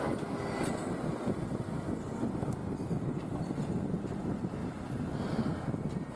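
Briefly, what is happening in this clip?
DD512 diesel shunting locomotive running along yard track.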